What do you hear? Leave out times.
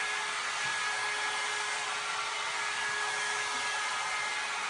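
John Frieda Salon Style 1.5-inch hot air brush running on a steady blast of air, with a constant motor hum under the whoosh.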